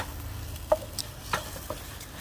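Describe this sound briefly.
Stir-frying: a wooden spatula scrapes and knocks against a nonstick frying pan, with a few irregular clicks over a faint sizzle from the shrimp and sauce. A low steady hum runs underneath.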